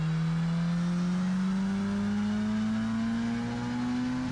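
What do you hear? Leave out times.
Turbocharged Honda D16 single-cam four-cylinder making a full-throttle pull on a chassis dyno at about 20 psi of boost.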